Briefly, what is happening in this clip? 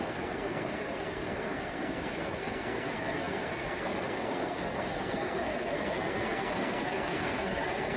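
Gulf of Mexico surf breaking and washing up a flat sandy beach.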